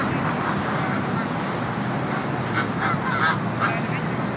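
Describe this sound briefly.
A flock of white domestic geese honking repeatedly as they are driven along.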